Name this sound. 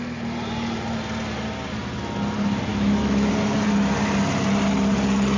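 chainsaw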